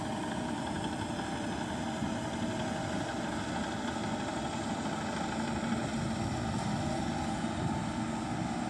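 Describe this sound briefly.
Bobcat mini excavator's diesel engine running steadily while it drives a hydraulic flail mower head on its arm.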